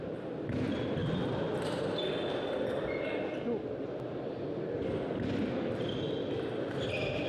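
Table tennis in a hall: a couple of sharp ball knocks, one about a second in and one past the middle, with short high squeaks of shoes on the court floor.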